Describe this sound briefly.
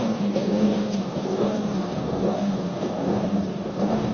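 Mini rice thresher running: its wire-loop drum spins with a steady mechanical hum while rice bundles are pressed onto it, the stalks thrashing against the wire teeth as the grain is stripped.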